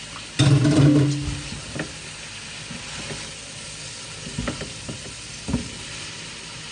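Macaroni frying in a pan with a low, steady sizzle, stirred with a spoon. There is a louder clatter about half a second in and a few light knocks later.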